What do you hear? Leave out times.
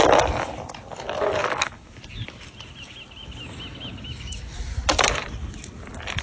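Hands picking acorns out of dry leaf litter and gravel: faint rustling and scraping.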